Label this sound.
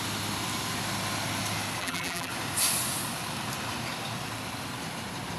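truck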